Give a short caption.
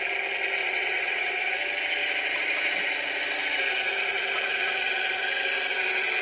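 Radio-controlled scale-model Cat 966 wheel loader running: a steady whine of its electric drive motors and gears, with a lower tone that dips and rises several times as it drives and works the loaded bucket.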